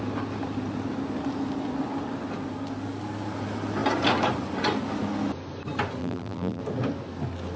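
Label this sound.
machinery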